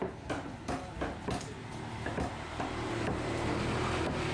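Knife chopping through a raw fish fillet onto a wooden chopping block, about three sharp strikes a second. From about three seconds in, a steady engine drone grows louder over the chopping.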